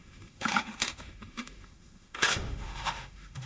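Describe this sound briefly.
Water being poured and splashed in short bursts, with small clicks of handling in between.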